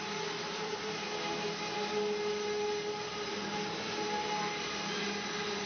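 Double-stack intermodal well cars rolling past close by: steady rumble and grind of steel wheels on the rail, with a steady whine from the wheels running through it.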